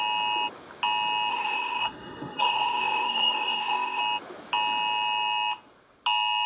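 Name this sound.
emergency alert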